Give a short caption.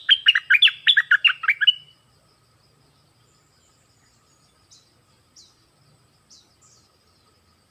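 Caged decoy bulbul ('dok taeng' type) singing.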